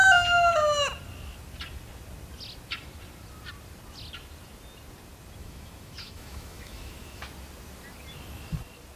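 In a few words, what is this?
rooster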